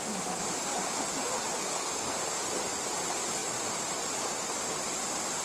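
Waterfall pouring steadily into its pool: a constant, even rush of falling water.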